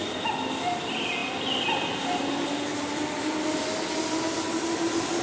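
Keihan Electric Railway commuter train pulling out of a station, its traction motors giving a whine that slowly rises in pitch as it speeds up, over the steady running noise of the cars.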